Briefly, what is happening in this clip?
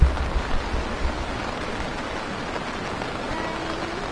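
Heavy rain falling steadily, a dense even hiss.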